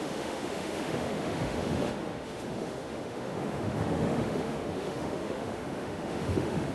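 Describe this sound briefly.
Ocean surf: waves breaking and washing up the beach.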